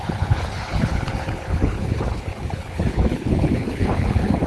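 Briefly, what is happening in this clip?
Wind buffeting the microphone over small sea waves washing onto a sandy shore.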